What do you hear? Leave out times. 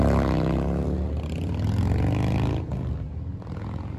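Harley-Davidson motorcycle's V-twin engine running loud with its pitch bending.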